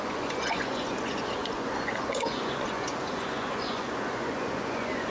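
Homemade elderflower lemonade poured from a bottle through a small mesh strainer into a glass, a steady stream splashing into the liquid, with a couple of faint clicks about half a second in and halfway through.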